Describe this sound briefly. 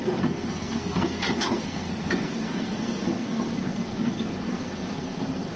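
Diesel engines of a quarry dump truck and excavator running steadily.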